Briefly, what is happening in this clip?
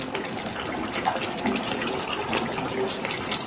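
Chicken bhuna gravy simmering and bubbling in a pan as a wooden spatula stirs it, a steady wet bubbling with many small crackles.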